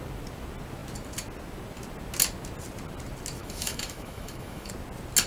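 Steady low background hum with a few short, sharp clicks and ticks scattered through it, the clearest about two and a half seconds in and near the end.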